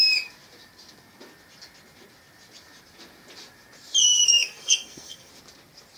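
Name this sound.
mink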